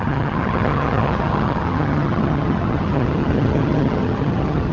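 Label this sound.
engine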